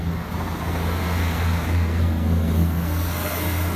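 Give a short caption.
Diesel multiple unit pulling away under power: its engines drone low and steady while a faint high whine rises slowly in pitch as it accelerates.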